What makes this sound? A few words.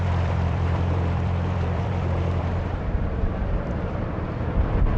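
boat engine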